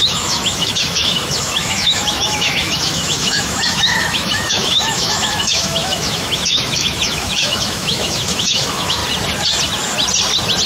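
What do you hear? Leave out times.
Outdoor ambience: a steady hiss full of quick, faint high ticks, with a few scattered bird chirps.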